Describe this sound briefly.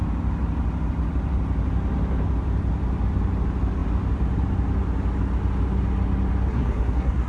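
Heavy vehicle engine idling steadily: a low, even hum with a constant pitch, growing slightly louder over the stretch.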